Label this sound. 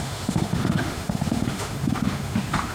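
horse hooves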